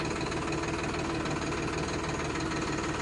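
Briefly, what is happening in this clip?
Farmtrac 60 tractor's three-cylinder diesel engine running steadily as the tractor drives along, a loud, rapid, even clatter heard from the driver's seat.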